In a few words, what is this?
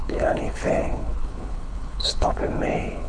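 whispering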